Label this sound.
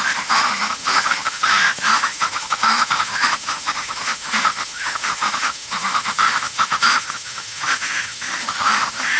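duck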